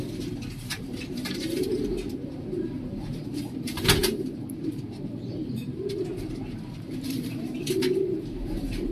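Domestic pigeons cooing again and again, low and swelling, with scattered clicks and rustles from a pigeon being handled; a sharp knock about halfway through is the loudest sound.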